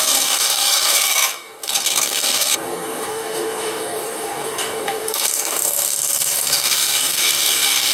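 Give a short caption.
Wood lathe running with a steady hum while a spindle roughing gouge cuts a spinning apple-wood blank, roughing it down to round.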